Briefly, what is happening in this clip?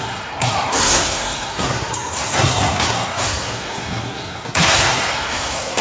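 Several basketballs bouncing on a wooden gym floor.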